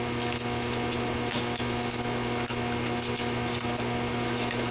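Thin printed foundation paper being torn and peeled off sewn fabric half-square triangles by hand: light, irregular crinkles and snaps, over a faint steady hum.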